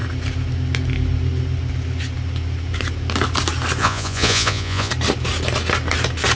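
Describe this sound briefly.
Paper envelopes and a card being handled and slid apart.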